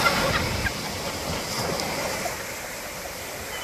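Ocean surf breaking and washing up the beach, with wind on the microphone, louder for about the first second and then quieter.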